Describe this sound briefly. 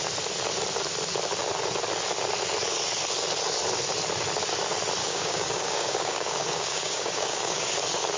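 Torrential rain from a thunderstorm.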